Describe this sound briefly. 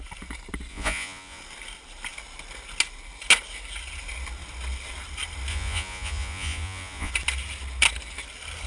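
Skateboard wheels rolling on asphalt, a steady low rumble.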